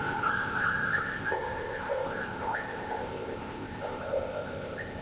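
A pack of deer hounds baying: several dogs' long, drawn-out howls at different pitches, overlapping and wavering.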